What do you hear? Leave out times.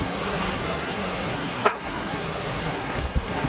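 Steady street vehicle noise: a car engine running nearby with an even low hum.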